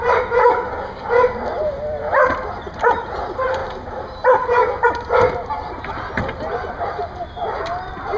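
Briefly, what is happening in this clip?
Search-and-rescue dog barking.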